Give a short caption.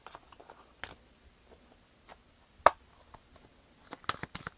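Tarot cards being shuffled and handled.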